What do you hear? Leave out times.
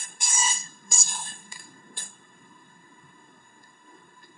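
Squeaky toy sneaker squeezed in a dog's jaws, giving about five sharp squeaks in quick succession.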